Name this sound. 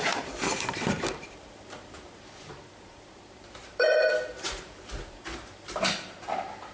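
door buzzer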